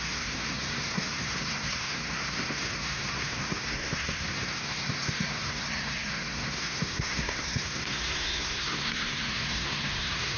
Shap, Penrith, UK - Rain on power lines
rain causing power lines to discharge. Zoom H2n.
3 January 2022, 15:40